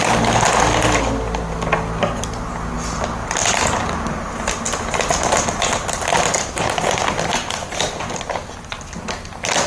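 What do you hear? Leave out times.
Plastic snack bag of fried tapioca chips crinkling and rustling in irregular crackles as it is handled.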